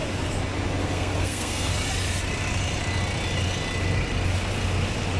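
Road traffic on a wet road: a heavy vehicle's engine running with a steady low hum, and a brief hiss about one and a half seconds in.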